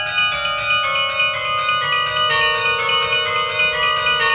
Carillon de l'abbatiale de St-Amand-les-Eaux - Abbatiale de St-Amand-les-Eaux
Abbatiale de St-Amand-les-Eaux
Maître carillonneur : Charles Dairay